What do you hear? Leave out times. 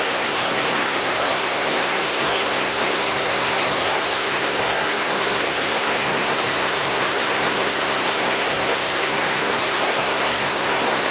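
Dry ice blasting nozzle running continuously: a loud, steady hiss of compressed air and dry ice blasting a conveyor chain clean.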